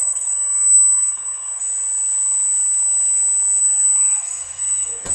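Hydraulic pump and electric motors of an RC Bobcat skid-steer loader model running with a steady high whine as its forks lift a stone-filled wire basket. There is a sharp knock near the end.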